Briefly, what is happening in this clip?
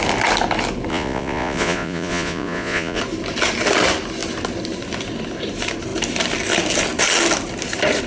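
Paper inner bag of a cornstarch box crinkling and rustling as it is handled and opened.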